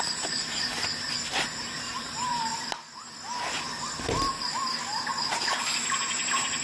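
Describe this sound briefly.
Steady, pulsing high chirping like crickets, with scattered clicks and knocks from a folding camping multi-tool and its fabric sheath being handled.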